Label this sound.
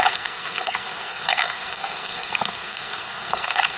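paintbrush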